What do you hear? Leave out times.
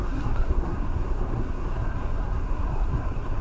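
Sanyo 5000-series electric train pulling out and running through a tunnel, heard from behind the driver's cab.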